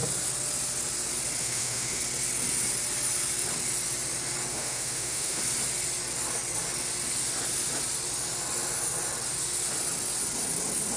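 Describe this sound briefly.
Dry ice blasting gun spraying a steady hiss of compressed air and dry ice pellets at a low 24 PSI, blasting excess wax and grime off the car's trim and wheel-well.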